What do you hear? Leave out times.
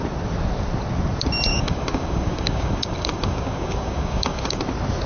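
Bicycle riding noise picked up by a bike-mounted camera.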